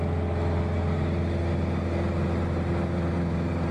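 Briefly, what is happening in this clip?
Piper Warrior's four-cylinder Lycoming O-320 engine and propeller in a steady drone, heard from inside the cabin while climbing out after takeoff.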